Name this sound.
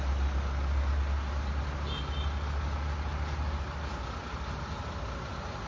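diesel engine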